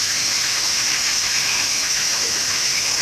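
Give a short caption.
Steady, high-pitched chorus of summer evening insects, running unchanged throughout.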